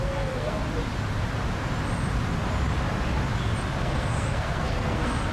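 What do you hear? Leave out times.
Steady low outdoor rumble, like distant traffic.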